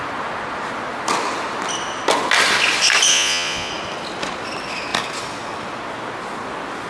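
Tennis ball hits and bounces on a hard court: a cluster of sharp pops about two to three and a half seconds in, mixed with short squeaks of shoes on the court surface, and one more pop about five seconds in.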